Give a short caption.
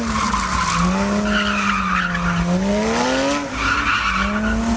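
A car engine revving up and falling back again and again as the car is driven hard through tight turns.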